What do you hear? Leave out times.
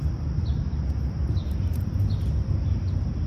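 Outdoor ambience.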